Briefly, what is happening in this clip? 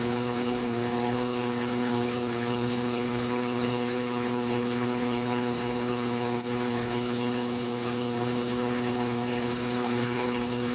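Steady electrical mains hum: a low buzz with many even overtones that does not change.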